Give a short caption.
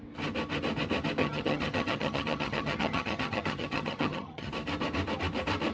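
Whole nutmeg being grated on a stainless steel box grater.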